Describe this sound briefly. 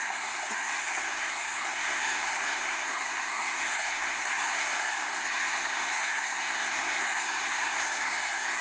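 Shallow mountain creek flowing steadily over stones, an even rush of water.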